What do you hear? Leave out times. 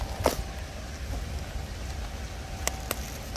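Packing tape and a paper address label being peeled and torn by hand off a cardboard box, giving scattered crackles and ticks over a low steady rumble.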